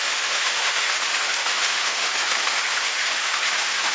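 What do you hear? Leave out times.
Shallow stream splashing over rocks in a steady rush of water, with hands rinsing a whetstone in the flow.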